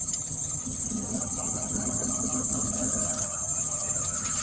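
Insects chirring in one steady, unbroken high-pitched drone.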